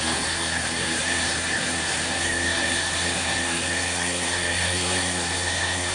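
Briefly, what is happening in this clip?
Motorcycle engine of a sidecar tricycle running steadily while under way, heard from inside the sidecar cab.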